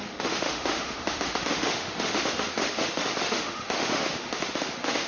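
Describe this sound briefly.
Aerial fireworks going off in a rapid, continuous barrage of bangs and crackling, dense enough to be a display's finale.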